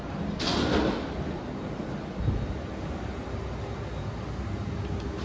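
Steady low rumble inside a boarding jet bridge, with a brief loud whooshing rush of noise about half a second in and a single low thump a little under two and a half seconds in.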